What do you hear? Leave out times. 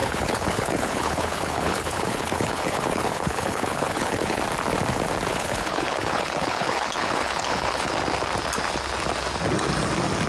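Heavy rain falling steadily on a plastic tarp shelter, an even hiss of rain with a dense patter of drops hitting the sheeting.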